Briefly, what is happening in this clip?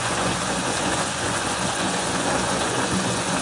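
Steady hiss of falling rain, an even wash of noise with no single drops standing out.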